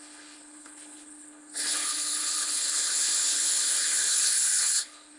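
MIG welding torch triggered without striking an arc: a loud shielding-gas hiss with a faint whine runs for about three seconds, cuts off, and starts again near the end. It is the sign that the gas is now turned on and flowing.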